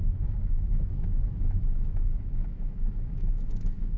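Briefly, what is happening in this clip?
Car cabin noise while driving: a loud, steady low rumble of road and wind noise, with a few faint clicks.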